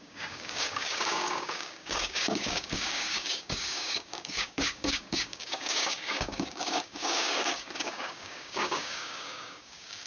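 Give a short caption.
Pieces of laminated furniture chipboard being handled on a workbench.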